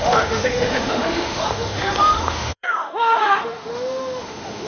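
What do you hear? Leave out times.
A person dropping off a rope swing into a river.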